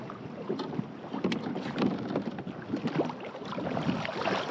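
Water splashing and slapping against a plastic fishing kayak's hull as a large roosterfish thrashes at the surface alongside, in irregular short splashes over a steady wash of sea and wind.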